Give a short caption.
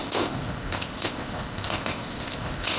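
Packing tape being run off a handheld dispenser and pressed onto a cardboard box.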